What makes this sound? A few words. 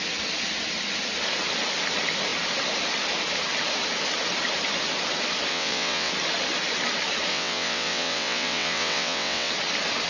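stream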